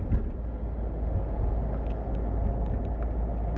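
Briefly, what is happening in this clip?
Car cabin road noise while driving: a steady low rumble of tyres, engine and wind.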